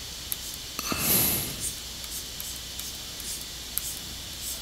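A person's breathy exhale about a second in, over quiet room tone with a low hum and a few faint scattered light clicks.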